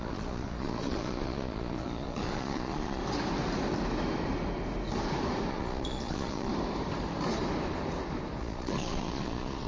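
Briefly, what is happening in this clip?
Tennis balls struck by rackets in a doubles rally on an indoor court.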